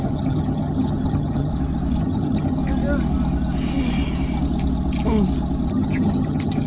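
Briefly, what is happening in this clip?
Steady low drone of a car engine idling, heard from inside the cabin.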